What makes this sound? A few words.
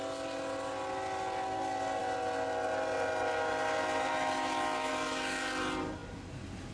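freight train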